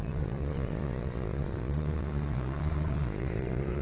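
Steady low rumble of outdoor background noise, with a few faint short bird chirps above it.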